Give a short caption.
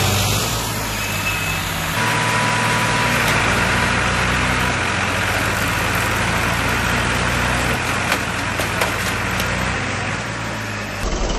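Two tractors' diesel engines, one of them a Massey Ferguson 1035 DI, running steadily under load as they pull in opposite directions on a motorcycle clamped between them.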